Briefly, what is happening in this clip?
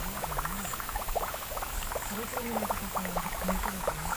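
Frogs calling: a dense, irregular patter of quick clicks, with a few low wavering croaks underneath.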